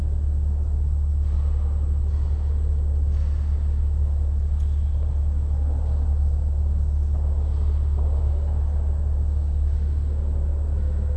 Brussels, Bozar, Air Conditionning
Air conditionning system in a museum room, drone in art..!
City of Brussels, Belgium, November 2011